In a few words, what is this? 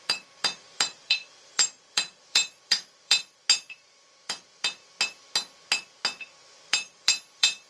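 hammer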